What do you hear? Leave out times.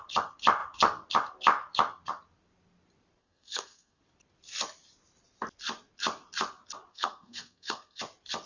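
A cleaver cuts through cucumber on a wooden cutting board, each stroke a sharp knock. The strokes start slow and spaced.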